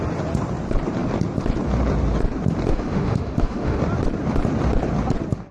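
Fireworks going off overhead in a rapid, irregular string of sharp bangs, about three a second. The sound cuts off abruptly near the end.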